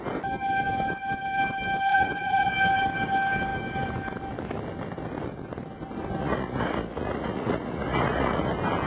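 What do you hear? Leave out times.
Strong gusting wind buffeting the microphone, from straight-line winds ahead of a dust storm, rising and falling in loudness throughout.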